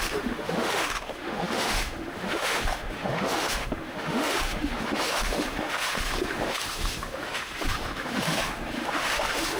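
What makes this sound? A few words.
footsteps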